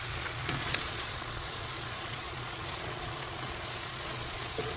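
Chopped onions, bell peppers and celery sizzling steadily in butter in a large aluminum pot as they brown, stirred with a wooden spoon, with a few faint clicks. A steady low hum runs underneath.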